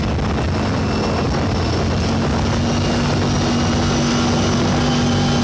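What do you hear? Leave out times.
A vehicle's engine runs steadily while driving along a dirt track, with wind noise on the microphone.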